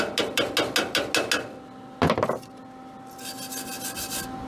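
A chipping hammer taps quickly on a fresh stick-weld bead on a steel bumper bracket, about five light strikes a second, knocking the slag off. A single harder knock follows about two seconds in, then a steel wire brush scrubs the bead near the end.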